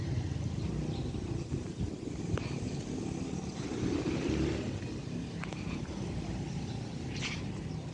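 Steady low rumble of road traffic, with two brief sharp clicks.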